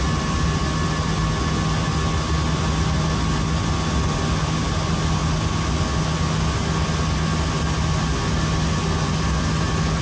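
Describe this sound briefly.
Steady flight-deck noise of an Airbus A320: an unbroken rush of air with a constant low hum and a couple of faint steady high tones.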